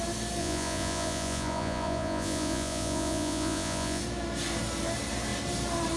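Robotic CNC router spindle whining at a steady pitch as it trims a thermoformed plastic part. Spells of hissing come and go three times.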